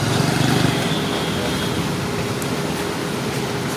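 Steady outdoor background noise, a low rumble with a hiss over it, swelling slightly in the first second, with a faint thin high tone in the first two seconds.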